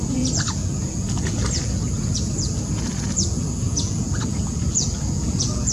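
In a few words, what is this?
animal call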